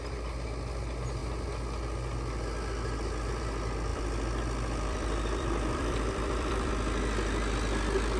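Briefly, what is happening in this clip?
Heavy diesel engine of earthmoving machinery running steadily.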